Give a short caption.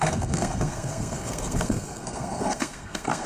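Skateboard wheels rolling over a rough concrete road.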